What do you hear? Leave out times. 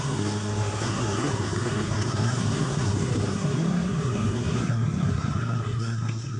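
Toyota HiAce Commuter's four-cylinder common-rail diesel engine running with its engine cover off, test-run after a timing belt replacement.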